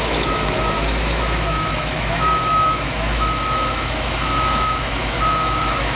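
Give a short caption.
Gasoline chainsaw cutting through a tree trunk, its engine pitch sagging under load and picking up again.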